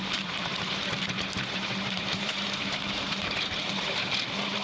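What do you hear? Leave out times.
Miniature railway train running along its narrow-gauge track: a steady low hum from its drive with a continuous rattle of wheels on rails.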